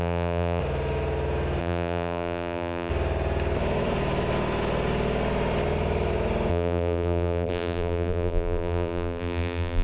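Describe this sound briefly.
Engine of a military ground support vehicle running steadily.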